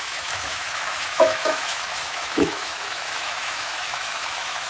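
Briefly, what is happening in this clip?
Chicken drumsticks sizzling in olive oil in a frying pan.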